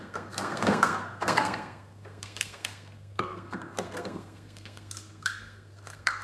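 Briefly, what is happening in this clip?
Plastic toys clattering and knocking in a plastic storage bin as a white cockatoo rummages through them with its beak.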